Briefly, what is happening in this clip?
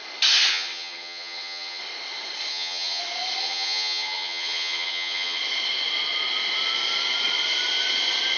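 JR West 227 series electric train pulling away from a standstill.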